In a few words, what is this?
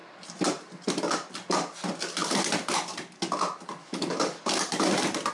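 stacking cups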